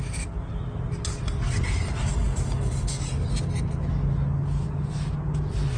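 A wide flat wash brush sweeping and scrubbing across semi-sized Jen Ho paper in a series of short strokes, a dry rubbing, rasping sound of bristles on paper as a wash is laid along the bottom of the painting.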